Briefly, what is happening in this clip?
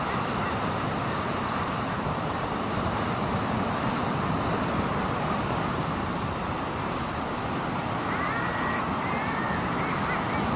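A common guillemot breeding colony calling in a dense, steady chorus, with sea and wind noise beneath.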